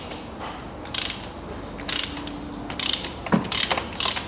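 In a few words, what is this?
ratchet wrench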